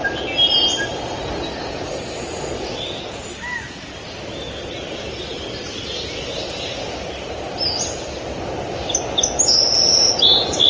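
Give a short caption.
Outdoor ambience with a steady low rushing background and small birds chirping in scattered bursts.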